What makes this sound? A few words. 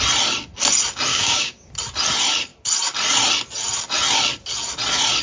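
chainsaw file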